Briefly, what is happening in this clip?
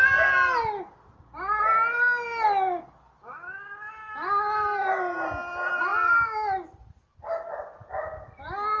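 A cat yowling over and over.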